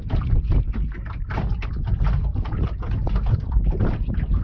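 Wind buffeting the microphone, a continuous heavy rumble, with water slapping and splashing against the boat's hull.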